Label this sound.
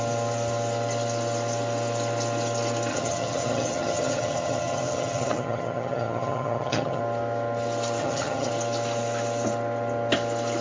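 faucet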